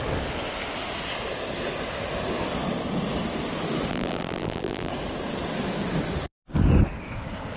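Surf and sea noise with wind on the microphone, steady throughout. The sound cuts out briefly just before six and a half seconds in, then a short loud low rumble of wind hits the microphone.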